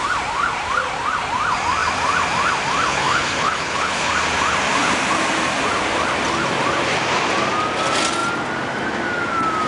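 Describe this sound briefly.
Ambulance siren in traffic. It opens with a short steady horn blast.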